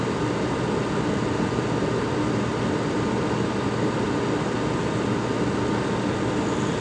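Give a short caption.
Hot air rework station blowing a steady hiss of hot air from its nozzle onto a chip on a phone logic board, heating the solder until it melts so the chip can be lifted off.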